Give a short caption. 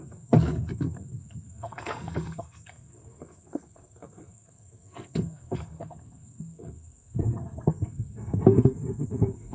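Irregular knocks, bumps and rustles from a man moving about and handling gear in a small metal boat on the water.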